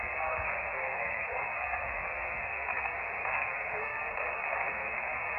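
Elecraft KX2 transceiver receiving single sideband on 20 metres: a steady hiss of band noise with no treble above the voice range, and a weak distant voice faintly audible under the static. The signal is barely readable, a 3-3 report.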